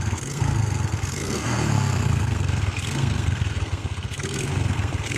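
Suzuki Shogun 125's single-cylinder four-stroke engine running and being revved, the revs swinging up and down about two seconds in. It runs on an emergency ignition fix: the weak ignition source coil, which gave only a red spark, is bypassed with the lighting coil's feed.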